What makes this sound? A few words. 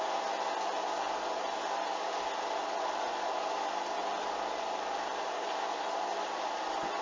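washing machine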